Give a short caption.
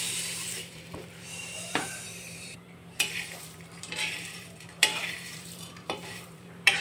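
A spatula stirring whole spices as they dry-roast in a pan, with irregular clinks and scrapes against the metal.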